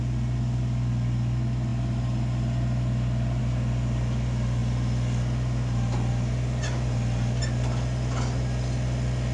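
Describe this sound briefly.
Kubota BX23S compact tractor's three-cylinder diesel running steadily at working throttle while moving a hitched dump trailer.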